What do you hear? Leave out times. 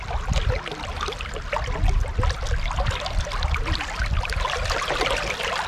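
Steady rush of river water on the Dunajec.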